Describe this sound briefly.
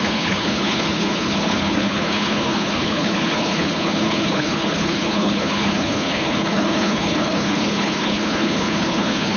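A back-up alarm beeps steadily over an excavator's diesel engine running.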